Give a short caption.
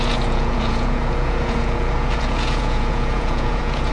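Cement mixer truck's diesel engine running, heard from inside the cab.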